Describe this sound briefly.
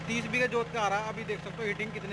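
A 36 hp John Deere 3036EN compact tractor's diesel engine runs steadily at idle, with voices in the background.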